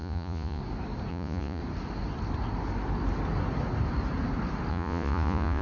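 Steady outdoor street background: an even hiss with a low rumble, without distinct events.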